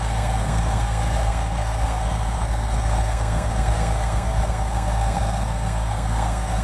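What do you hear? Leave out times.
Truck-mounted concrete pump's heavy diesel engine running steadily with a low, even hum.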